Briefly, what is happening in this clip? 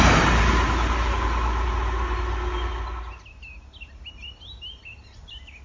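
DSB MF (IC3) diesel multiple unit passing at speed.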